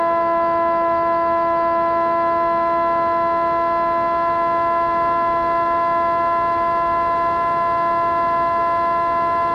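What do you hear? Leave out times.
Electric motor and propeller of an FPV model aircraft in flight at constant throttle, heard through the onboard camera's microphone: a loud, steady whine with a stack of overtones, holding one pitch throughout.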